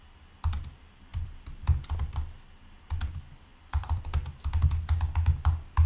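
Computer keyboard typing: keystrokes clicking in short bursts as a short sentence is typed, stopping about five and a half seconds in.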